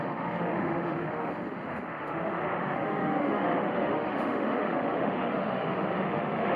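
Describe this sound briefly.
Boeing 787-8's Rolls-Royce Trent 1000 turbofans at takeoff thrust as the airliner lifts off and climbs: a steady, loud jet noise with a faint whine early on.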